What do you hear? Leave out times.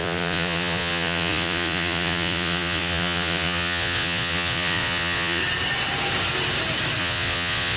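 Steady hum and hiss of distant engine-driven machinery.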